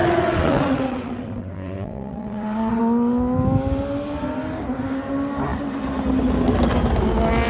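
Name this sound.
race car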